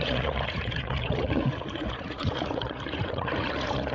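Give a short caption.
Underwater water noise: air bubbles rushing and gurgling around a camera held below the surface.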